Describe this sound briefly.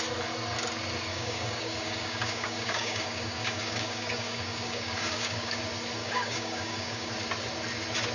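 Steady low hum of a 3D printer running, with a few light clicks from the printed plastic parts being handled.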